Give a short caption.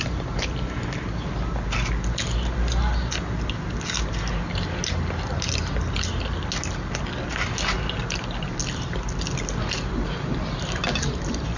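A person chewing and crunching hard taco shells and fries close to the microphone, with many small scattered crunches and mouth clicks.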